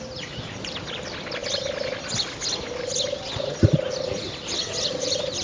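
Outdoor ambience of small birds chirping, with a low trilling call repeating about every second. A single sharp knock comes just under four seconds in.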